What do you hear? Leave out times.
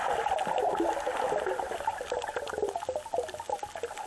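Water heard through a camera microphone underwater: a dense, steady bubbling crackle.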